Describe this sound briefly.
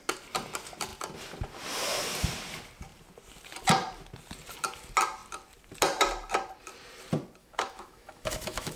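Irregular clicks, taps and rattles of plastic toilet-seat hinge brackets and their bolts being fitted against a porcelain toilet bowl.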